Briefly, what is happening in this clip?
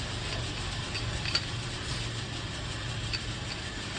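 Steady low engine hum, with a few sharp metallic clicks as gearbox shafts and gears are set into a motorcycle's aluminium crankcase half.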